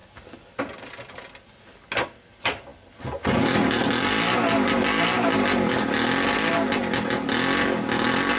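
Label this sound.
moped engine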